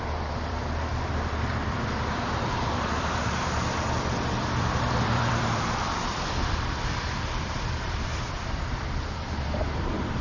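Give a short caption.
Road traffic on a wet, snow-covered road: a steady rush of cars passing.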